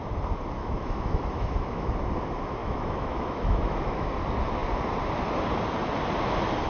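Surf breaking and foamy water washing over the sand, with wind buffeting the microphone in gusty low thumps.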